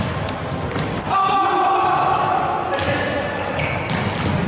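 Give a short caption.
Live futsal play in a large indoor hall: players and spectators shouting, with the thuds of the ball being kicked and struck on the wooden court.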